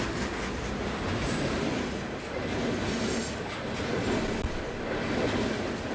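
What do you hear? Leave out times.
Freight train cars rolling past close by: a steady rumble of steel wheels on rail, broken by a repeated clickety-clack as the wheels cross rail joints.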